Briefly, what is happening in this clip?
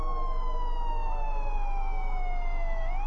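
Emergency alert siren tone: a wailing pitch that sweeps up quickly.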